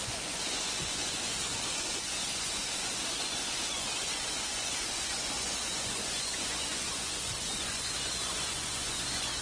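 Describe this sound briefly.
Steady rushing wash of sea water and surf along a rocky shore, with a faint low hum underneath.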